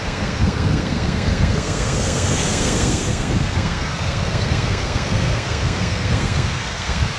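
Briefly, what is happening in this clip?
Creek water spilling over a low rock ledge in small falls, a steady rushing splash, with wind buffeting the microphone in uneven low rumbles.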